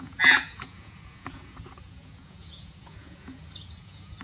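Australian magpie giving one short, harsh squawk about half a second in, then faint high chirps twice later on.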